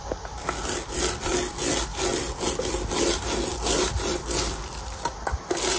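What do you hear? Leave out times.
Paint roller rolling green paint onto a cabinet panel in repeated back-and-forth strokes.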